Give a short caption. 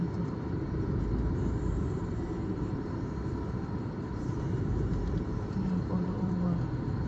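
Steady rumble of a car's engine and tyres heard from inside the cabin as it moves slowly, with faint voices now and then.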